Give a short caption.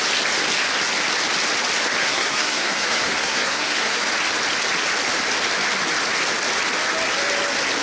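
Large seated audience applauding steadily.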